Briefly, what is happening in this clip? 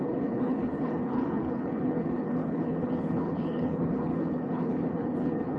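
Airbus A321 cabin noise in flight: a steady drone of engines and airflow, with a constant hum running through it.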